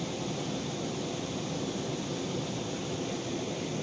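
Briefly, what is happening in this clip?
Steady rushing noise at an even level, with no distinct events.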